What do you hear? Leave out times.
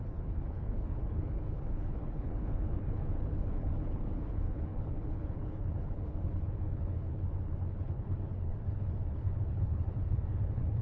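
Deep, steady rumbling noise with a faint hum above it: a space 'sound' presented as the sound of Jupiter's moon Callisto, of the kind made by turning spacecraft plasma-wave or radio recordings into audio.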